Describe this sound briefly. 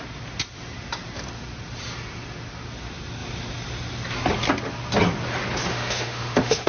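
Industrial machinery running in a guarded robot cell: a steady low hum under scattered sharp clacks and knocks.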